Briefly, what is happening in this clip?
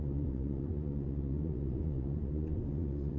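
Steady low rumble inside the cabin of an Airbus A321neo under way, the noise of its Pratt & Whitney geared turbofan engines and airflow, holding an even level throughout.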